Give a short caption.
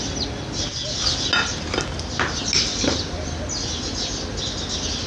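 A metal spoon clinking against a china bowl while butter cream is stirred.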